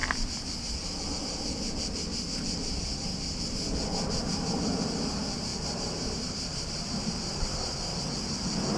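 Jet airliner passing overhead, a distant steady rumble that swells a little around the middle. Insects chirring in a steady high band throughout.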